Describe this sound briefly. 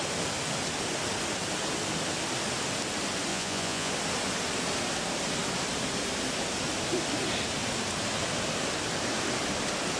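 Stream water rushing over rocks in a steady, loud rush.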